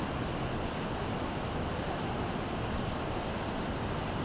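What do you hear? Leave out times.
Floodwater of the Turkey River rushing at high flow: a steady, unbroken noise of fast-moving water.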